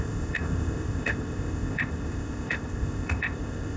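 Tesla Model 3 right turn-signal indicator ticking faintly and evenly, about one click every 0.7 seconds, with a quick double click a little over three seconds in; the signal is being held on with the stalk.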